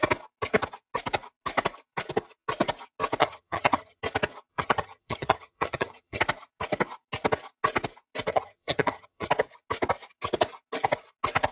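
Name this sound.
horse hooves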